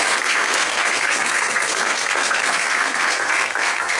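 Audience applause after a talk: many people clapping steadily, dying away quickly near the end.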